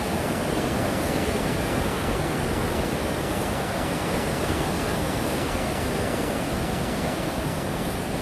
Soundscapes > Nature
2025 09 11 03h00 Foret dominale de Detain-Gergueil - Omni mode h2n Q4
Subject : Ambience recording of the Foret dominale de Detain-Gergueil using a zoom H2n in 4channel surround mode. Here combing the sounds into 2 channels in post. Date YMD : 2025 September 11 at 03:00 Location : Gergueil 21410 Bourgogne-Franche-Comte Côte-d'Or France Hardware : Zoom H2n. With a freezer bag to protect it against rain and a sock over it for a wind-cover. Mounted up a tree on a Small rig magic arm. Weather : Processing : Trimmed and normalised in Audacity, mixed the front L/R and back L/R into this "surround" recording. Notes : Tips : Multiple other recordings throughout the night.
Bourgogne, Bourgogne-Franche-Comte, country-side, countryside, H2n, late-night, outdoor, Zoom